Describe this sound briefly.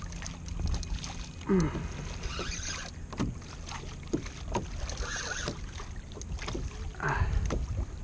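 Water slapping and sloshing irregularly against the hull of a Hobie Compass fishing kayak as a hooked fish tows it, over a steady low rumble of wind on the microphone.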